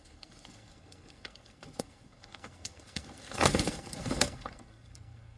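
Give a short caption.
Scattered crackles of twigs and dry leaves.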